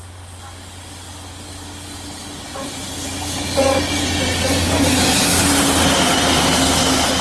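Windhoff multi-purpose vehicle pair passing on the line: a steady low engine drone builds as it approaches, with a loud hiss at its closest about five and a half seconds in, then easing off.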